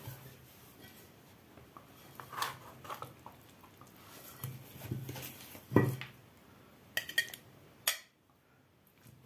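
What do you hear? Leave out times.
Slotted metal spatula cutting through a baked casserole and knocking against the bottom of a metal baking tray.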